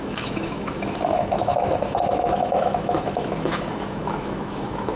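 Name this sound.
liquid pouring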